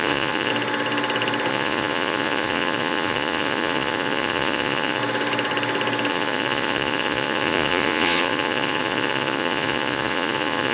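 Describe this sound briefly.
Film projector running: a steady mechanical whirr with a fixed hum of several tones.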